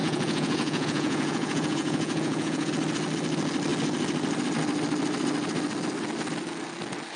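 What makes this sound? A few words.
motorcycle engine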